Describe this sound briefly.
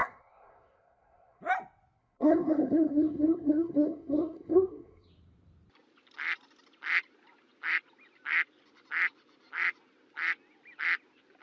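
A run of different animal calls in separate clips: four short calls, a stretch of dense noisy sound, low pitched calls.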